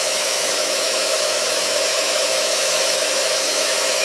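Variable-speed bench polisher spinning an 80-grit 3M radial bristle disc against the silver tang of a fish slice: a steady abrasive hiss over a faint motor hum, as the disc strips old glue, shellac and corrosion off the tang. It cuts off sharply near the end.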